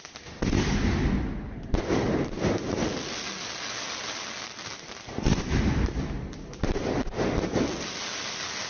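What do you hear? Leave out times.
Sony Azzaro sky shot cake firing its shells.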